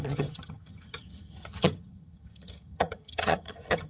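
A socket ratchet and metal tools clicking and clinking on the alternator bracket bolts, with one sharp knock about two seconds in and a run of quick clicks near the end.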